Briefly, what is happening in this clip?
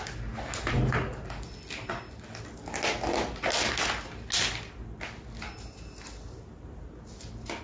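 Clear plastic sweets tray and its packaging being handled over a cardboard box: irregular crinkles and rustles of plastic with a few light knocks, each short and separate.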